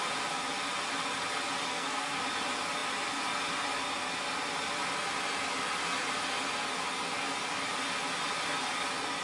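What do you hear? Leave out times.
MAP gas hand torch burning with a steady hiss, heating seized steel set screws in an aluminum locking pin ahead of a water quench.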